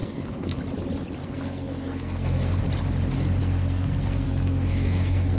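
Small boat's motor running with a steady low hum that sets in a little over one and a half seconds in, over wind and water rushing on the microphone.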